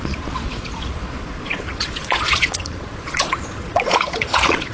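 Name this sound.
water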